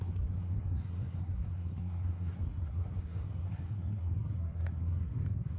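A low, steady engine hum, its pitch shifting slightly about four seconds in.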